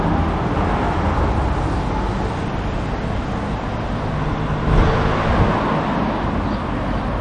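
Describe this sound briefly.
Road traffic: cars going by one after another on a paved road, a continuous rumble of tyres and engines that swells as each vehicle passes.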